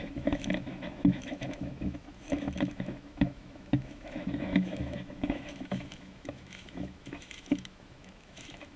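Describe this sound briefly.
Footsteps crunching and rustling through dry fallen leaves and twigs on a forest floor, with irregular sharp crackles.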